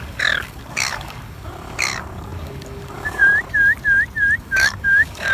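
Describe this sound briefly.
Waterbirds (black swans, silver gulls and ducks) calling.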